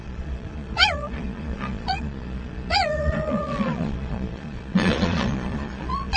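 Small dog howling: a series of short, wavering high-pitched yowls, with a longer one about two and a half seconds in that settles into a held, slowly falling note.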